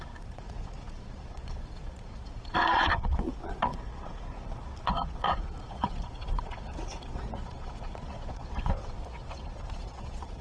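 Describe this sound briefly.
A small cast-iron frying pan being handled over campfire embers, with a steady low hiss and crackle.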